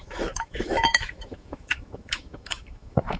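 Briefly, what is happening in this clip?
Close-miked chewing of spicy maocai and rice, a run of irregular wet smacks and crunches, with light clicks of chopsticks against the bowls.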